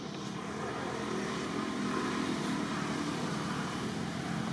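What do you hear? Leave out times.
A motor vehicle passing by.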